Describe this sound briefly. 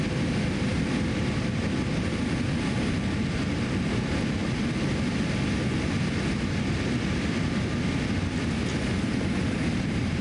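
Steady low roar inside the cabin of a Boeing 787-8 airliner on final approach: its Rolls-Royce Trent 1000 engines and the rush of air past the fuselage, heard from a window seat over the wing.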